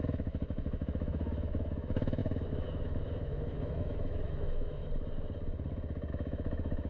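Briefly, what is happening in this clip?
Dirt bike engine running steadily while riding a dirt trail.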